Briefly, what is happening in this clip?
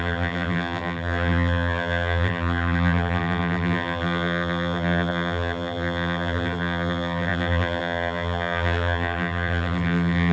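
Onboard sound of a 450 cc single-cylinder supermoto motorcycle being ridden hard: the engine revs climb and drop again and again as it accelerates, shifts and slows for corners, over a steady hiss.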